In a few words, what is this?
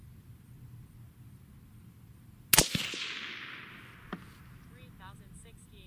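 rifle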